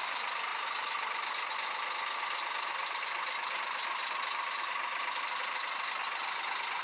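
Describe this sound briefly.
Scania DC13 12.7-litre six-cylinder turbodiesel idling steadily, heard up close through the open rear engine compartment of the bus.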